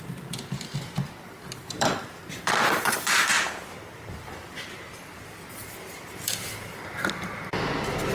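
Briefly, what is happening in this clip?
Scattered clicks and taps of small hand tools and graphics-card parts being handled on a workbench.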